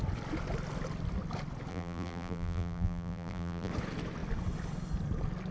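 Boat engine idling with a steady low hum, under wind noise on the microphone. Near the end the engine's pitch rises as it speeds up.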